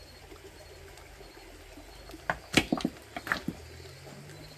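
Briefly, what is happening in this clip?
Creek water running steadily.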